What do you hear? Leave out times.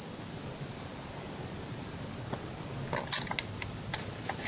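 Disposable camera's flash circuit charging its flash capacitor.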